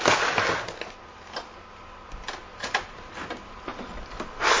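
Handling noise as a hand-held dial hanging scale is hooked onto the steel frame of a model airplane and lifted: scattered clicks and light knocks, with a short rush of rustling just after the start and another near the end.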